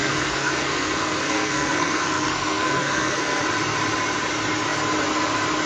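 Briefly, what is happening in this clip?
Two handheld hair dryers blowing on hair, a steady rush of air with a motor hum.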